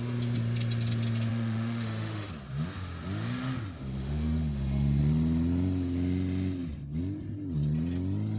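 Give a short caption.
VAZ 2101 Zhiguli with a swapped-in 1.7-litre Niva four-cylinder engine, revved hard while the car drifts on grass. The engine note drops and climbs again and again.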